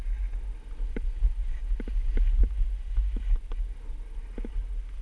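Wind buffeting the microphone of a camera worn while skiing downhill: a steady low rumble, with a few short clicks and scrapes from the skis and gear on packed snow.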